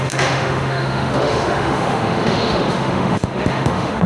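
Two quick sharp clicks just after the start as a car key fob is pressed, then a steady low hum of room tone.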